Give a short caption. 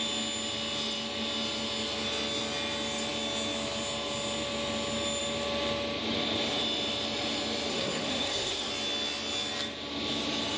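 Electric saw ripping 12 mm multiplex plywood into 16 mm strips.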